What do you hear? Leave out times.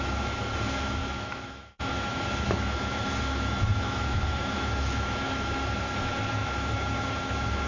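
Steady low background hum with a faint high whine, the recording's room or equipment noise.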